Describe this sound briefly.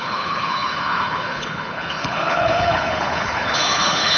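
A basketball bouncing on the court in a large, near-empty sports hall, among indistinct voices.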